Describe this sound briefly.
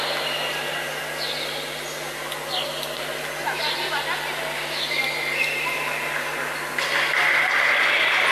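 Background chatter of voices in an echoing indoor sports hall during a stoppage in play, with occasional short sharp knocks and a steady low electrical hum.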